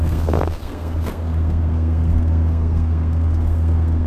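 Inside the cabin of a 1996 Volvo 850 turbocharged five-cylinder wagon cruising: a steady, loud low exhaust drone, with a few knocks and rattles from the car in the first second and a half.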